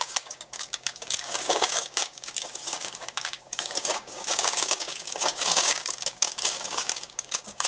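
Aluminum foil crinkling and crackling in irregular bursts as it is pulled and peeled from a slab of hardened spruce pitch. The foil is still stuck to the pitch and does not come away cleanly.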